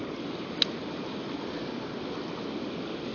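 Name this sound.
spillway water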